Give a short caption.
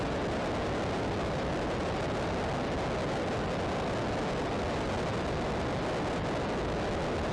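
Thatcher CX5 light aircraft on a low landing approach: loud, steady rush of engine and wind noise picked up by an action camera mounted outside under the wing, with no change in pitch.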